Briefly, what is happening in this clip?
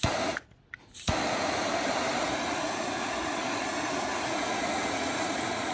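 Iroda butane torch being lit.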